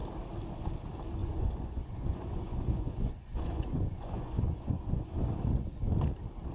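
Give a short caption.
Mountain bike descending a dirt trail at speed: wind rushing over the mounted camera's microphone, mixed with tyre rumble and the rattle of the bike over bumps.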